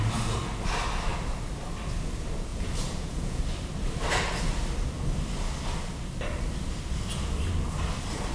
Lewins Ln, Berwick-upon-Tweed, UK - inside the church of St Mary the Virgin ...
inside the church of St Mary the Virgin ... Lindisfarne ... lavalier mics clipped to sandwich box ... background noise ...